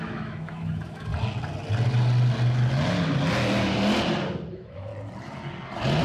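Monster truck engine revving in bursts, its note climbing in pitch about three seconds in, dropping away shortly after, and surging again just before the end.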